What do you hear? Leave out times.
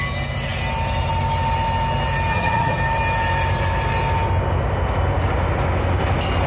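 Commuter train of bilevel coaches rolling by.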